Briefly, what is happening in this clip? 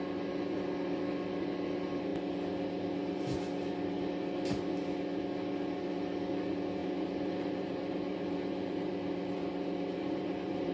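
Electric oven running with a steady, even hum, with a few faint clicks.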